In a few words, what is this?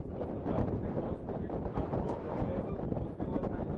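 applause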